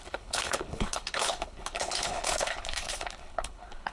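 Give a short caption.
Sulphur-crested cockatoo cracking and chewing food held in its foot.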